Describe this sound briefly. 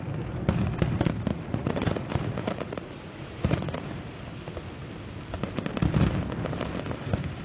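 Fireworks display: aerial shells bursting in an irregular series of sharp bangs over steady crackling.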